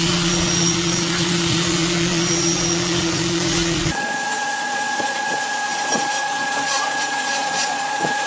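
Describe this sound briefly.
Small handheld angle grinder with a sanding disc sanding a wooden stool body: a steady motor whine over the scratch of abrasive on wood.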